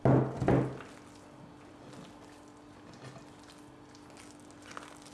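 Hands kneading soft cookie dough in a glass bowl: two short, loud handling sounds about half a second apart near the start, then only faint light sounds over a low steady hum.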